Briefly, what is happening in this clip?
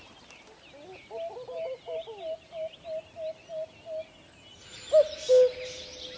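Birdsong.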